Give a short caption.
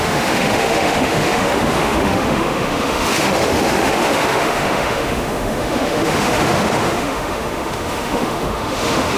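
Storm waves on the Black Sea breaking against a concrete seawall and sunbathing platforms.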